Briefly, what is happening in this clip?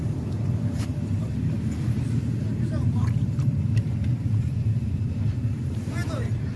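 Steady low rumble of a boat's engine running.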